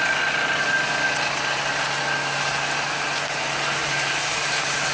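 Engine of a roof-cleaning spray rig running steadily as the tile roof is sprayed with a wand, a steady hum whose low note drops out near the end.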